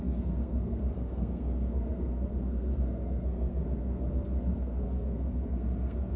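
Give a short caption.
Steady low rumble inside an Airbus A380-800's cabin, with a few faint ticks.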